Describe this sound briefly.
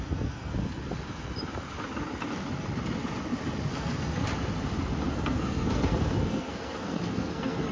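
Komatsu D51PXi crawler dozer working under load: the diesel engine runs hard while its steel tracks clank and rattle as the blade pushes dirt.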